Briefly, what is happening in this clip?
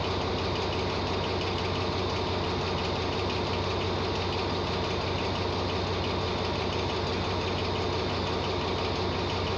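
Diesel railway locomotive standing in a station and idling: a loud, steady engine drone with a constant whine over it, unchanging throughout.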